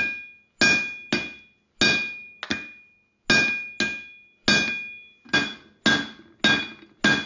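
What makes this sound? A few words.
blacksmith hammering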